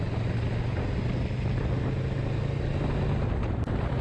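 Honda Rebel 500's parallel-twin engine running at a steady cruise, a low even hum, with wind rushing over the microphone.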